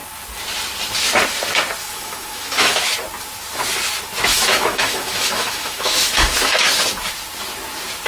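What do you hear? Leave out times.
Handling noise: a series of irregular clicks, knocks and short rustles.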